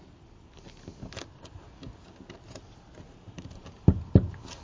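Shoes and hands moving on bare plywood roof decking: faint scuffs and light taps, then two heavy thumps a quarter-second apart about four seconds in, as the decking is pressed to check that it is not soft.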